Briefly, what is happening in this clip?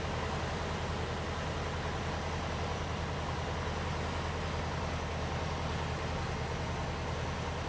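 Lycoming O-320 four-cylinder air-cooled aircraft engine and its Warp Drive propeller running steadily, heard from inside the cockpit with wind rush, on approach to land.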